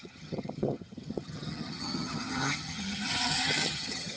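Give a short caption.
Two motocross bikes revving and riding across the field, among them a KTM 150 SX two-stroke. The engine pitch climbs and falls as the riders accelerate and shift.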